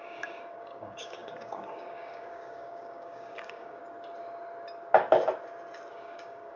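Pour-over coffee dripping: a freshly wetted bed of ground coffee bubbling in a paper filter in a glass dripper, with small drips and clicks. Two sharp knocks come close together about five seconds in, over a faint steady whine.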